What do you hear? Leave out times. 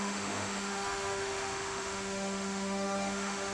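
Steady mechanical hum of an air-conditioning unit: a constant drone with a whirring hiss over it.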